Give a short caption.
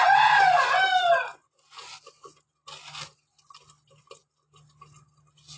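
Dry-roasted kasuri methi leaves crackling and rustling in short scratchy bursts as fingers crush them to powder on a plate.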